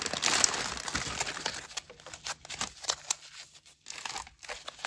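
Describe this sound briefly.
Plastic and foil MRE packaging crinkling and rustling loudly as the double-bagged ration is opened and its contents pulled out.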